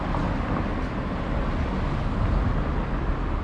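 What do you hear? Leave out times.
Road traffic on a city street: a steady rumble of cars going by, swelling as vehicles pass.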